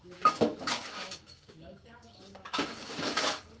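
Ceramic plates and metal spoons clinking and clattering as washing-up is gathered and food scraped off a plate. A sharp clink about half a second in is the loudest sound, and a longer scrape follows near the end.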